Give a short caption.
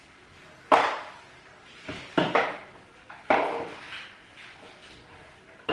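Mop worked across a hard floor in quick strokes: about eight sharp scrapes and knocks at uneven intervals.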